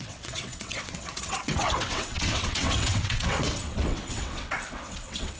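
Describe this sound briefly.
Boxer dogs' paws and claws clicking and tapping irregularly on a hardwood floor.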